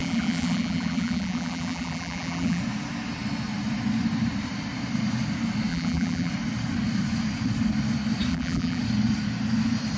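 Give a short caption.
Steam locomotive C61 2 being turned on a roundhouse turntable.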